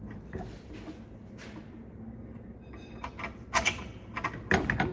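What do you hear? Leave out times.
Metal parts and hand tools clinking and clattering as a steel handle is fitted and bolted onto the sheet-metal frame of a machine.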